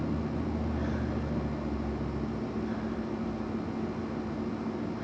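Air conditioner running: a loud, steady rush of air with a constant hum. A low rumble under it fades out about two and a half seconds in.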